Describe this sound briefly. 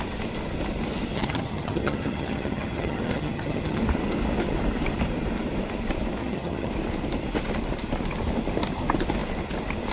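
Mountain bike ridden down a dirt single-track trail: a steady rumble of tyres over the ground, with the bike rattling and clattering over bumps and roots.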